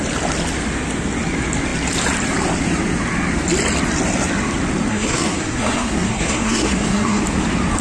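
Steady outdoor waterside ambience: wind on the microphone and lapping water, with a few faint ticks.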